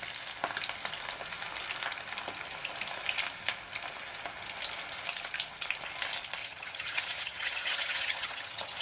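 Breaded stuffed peppers deep-frying in hot soybean oil: a steady sizzle with many small crackling pops.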